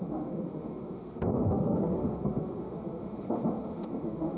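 Distant aerial fireworks salute bursting: a sharp bang about one and a half seconds in, then a long low rumble, with a couple of smaller cracks near the end.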